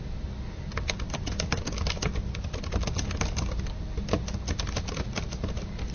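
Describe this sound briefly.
Typing a sentence on a computer keyboard: fast runs of key clicks with brief pauses between them.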